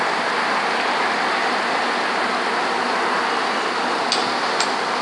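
Steady background hiss, with two faint clicks about half a second apart near the end.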